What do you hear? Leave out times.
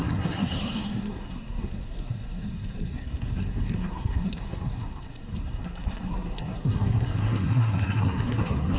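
Scuba breathing heard underwater through the camera.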